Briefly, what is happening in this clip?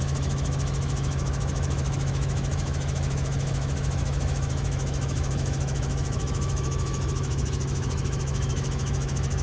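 Small helicopter's engine and rotor heard from inside the cabin: a loud, steady drone with a strong low hum as it lifts off and climbs.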